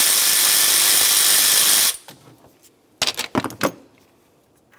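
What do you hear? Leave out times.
Power ratchet spinning out the throttle body's four 13 mm mounting bolts.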